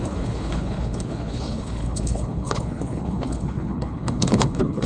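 A bunch of keys jangling as they are handled, then clicks and scrapes of a key going into a car door lock near the end, over a steady low rumble.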